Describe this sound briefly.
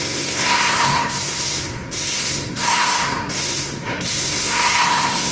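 Airless paint spray gun hissing as paint is sprayed in repeated passes.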